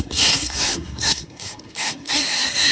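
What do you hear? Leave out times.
Heavy conventional fishing reel on a bent butt rod giving line against a locked-down drag as a big hooked fish runs, an uneven rasping sound.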